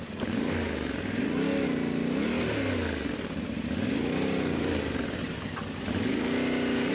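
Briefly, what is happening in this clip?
Yamaha Ténéré 700's parallel-twin engine ridden at low speed in a low gear on a rough trail, its revs rising and falling over and over as the throttle is opened and closed.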